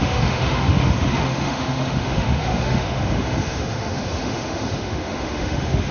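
A garbage truck's diesel engine running, a low steady hum over a constant wash of wind and street noise.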